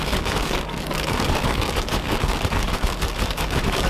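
Plastic sandwich bag crinkling and rustling as pieces of fish are shaken inside it with dry fish-fry breading, a fast, continuous crackle that thickens about a second in.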